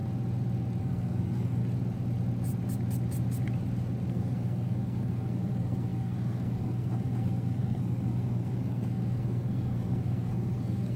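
Steady low hum with a faint higher tone above it. About two seconds in comes a brief run of quick, faint scratches from a pencil-type eraser rubbing on drawing paper.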